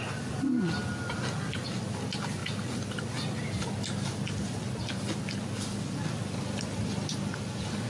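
A person chewing food close to the microphone, with scattered small mouth clicks and lip smacks. A short 'mm' from the eater comes just under a second in.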